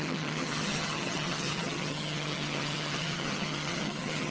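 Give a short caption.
Engines of several race cars running hard as they lap a short oval track, heard from the grandstand.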